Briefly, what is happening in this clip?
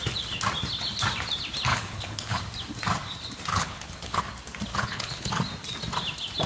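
Hoofbeats of a ridden horse moving around a sand arena, a steady rhythm of short knocks.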